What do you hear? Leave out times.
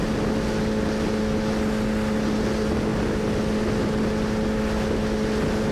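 Motorcycle engine running at steady cruising speed, with wind rushing over the microphone. The engine note holds one pitch.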